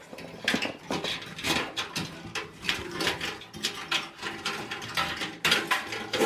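Sheet-steel chassis of an HP ProDesk 600 G1 small-form-factor PC rattling and clicking under handling, with plastic parts clicking as a clip holding the front power switch and LED module is worked loose. Many quick clicks and knocks throughout, busiest near the end.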